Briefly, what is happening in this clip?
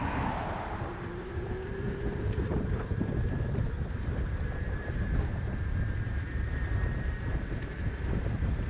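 Wind buffeting the microphone and tyre rumble from a bicycle rolling on a paved road.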